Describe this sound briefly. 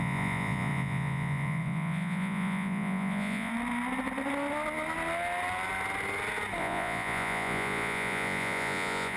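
Racing motorcycle engine heard onboard at speed, with heavy wind rush.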